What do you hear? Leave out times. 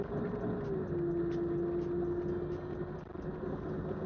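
1996 Toyota Hilux Surf's turbo-diesel engine running on the move with a steady engine tone.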